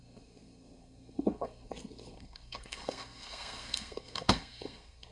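A person sipping beer from a glass: quiet mouth clicks and lip smacks, a soft hissing slurp in the middle, and a sharp click as the sip ends.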